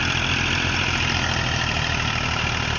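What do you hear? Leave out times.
Fiat 480 tractor's diesel engine running steadily under load, driving a thresher, with the thresher machinery running alongside it. The engine labours hard enough to shake the whole tractor, and the sound stays even without breaks.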